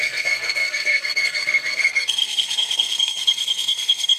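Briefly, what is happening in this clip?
Lathe tool cutting across the face of a large metal flange.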